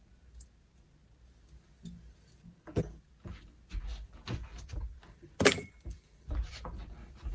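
A scattered run of small clicks and knocks, like small objects being handled, starting about three seconds in, the loudest about five and a half seconds in.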